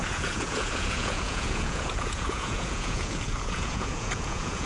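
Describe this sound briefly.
Wind buffeting the microphone over small sea waves washing on a pebble shore.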